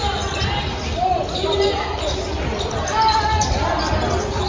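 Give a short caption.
Basketball bouncing on a hardwood gym floor: irregular dull thuds, some in quick runs, over the voices and shouts of spectators.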